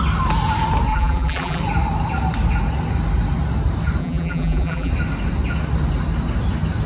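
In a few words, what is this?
bird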